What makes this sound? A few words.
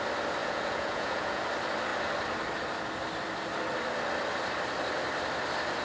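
crane truck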